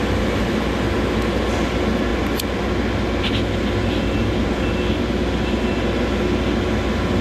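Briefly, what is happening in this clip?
A steady, continuous engine-like mechanical drone with a low hum, running throughout.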